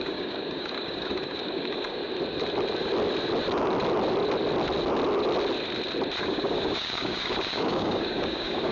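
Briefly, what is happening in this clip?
Hurricane wind and driving rain buffeting a trail camera's microphone: a loud, steady rushing noise.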